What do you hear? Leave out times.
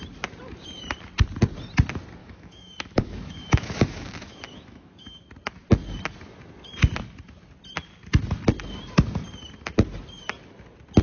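Fireworks going off.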